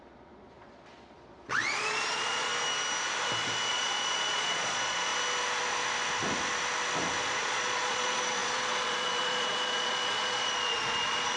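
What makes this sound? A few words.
electric drill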